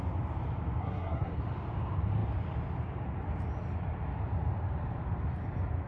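Steady low rumble of wind buffeting the phone's microphone outdoors, with a few faint ticks.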